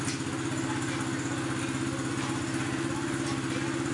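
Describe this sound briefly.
Lifan 125cc single-cylinder four-stroke pit-bike engine idling steadily through a stock exhaust with spark arrestor.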